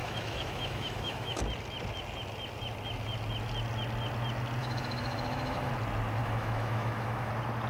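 A vehicle's engine running low and steady as a truck drives slowly along a road, with night insects chirping in an even rhythm of about three to four chirps a second. There is a brief sharp sound about one and a half seconds in.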